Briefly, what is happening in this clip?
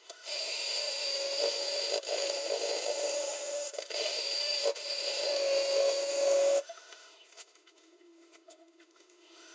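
Bowl gouge cutting a spinning green black walnut bowl blank on a wood lathe, a steady shaving noise over the running lathe. The cutting comes in stretches broken by abrupt stops.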